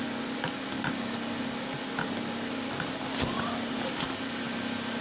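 Steady low electrical hum with hiss, and a handful of light clicks and taps scattered through, the loudest about three seconds in: the sound of a phone being held and handled while recording.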